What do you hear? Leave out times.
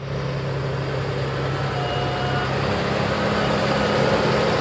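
The 6.7-litre Cummins turbodiesel of a 2010 Dodge Ram 4500 idling steadily, heard close up in the open engine bay.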